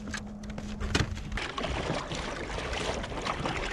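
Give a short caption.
Clicks and knocks of gear being handled aboard a plastic fishing kayak, over water splashing and lapping against the hull.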